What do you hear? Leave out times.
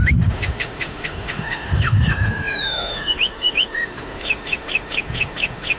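Sooty-headed bulbuls calling: repeated short chirps and slurred whistled notes, with quick chattering runs of notes, over a steady high-pitched drone.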